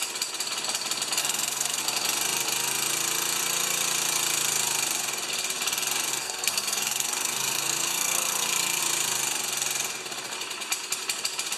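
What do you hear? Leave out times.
Small Tecumseh vertical-shaft four-stroke engine on a pressure washer, running just after a hard start.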